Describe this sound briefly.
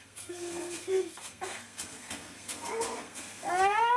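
A small child's high-pitched squeals in play, about four rising-and-falling cries.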